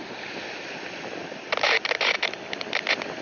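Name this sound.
wind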